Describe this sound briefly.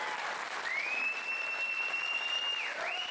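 Audience applauding the cast's bow, with dense, loud clapping throughout.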